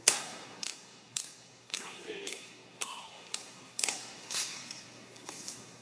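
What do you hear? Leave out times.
Sharp slaps and knocks of drill rifles being handled and struck, mixed with the footsteps of a marching drill team on a hard floor, each crack echoing in a large hall.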